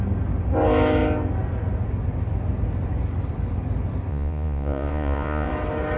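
Diesel freight locomotive's air horn sounding a chord of several notes, a short blast about half a second in and a longer one near the end, over the steady low rumble of the passing freight train.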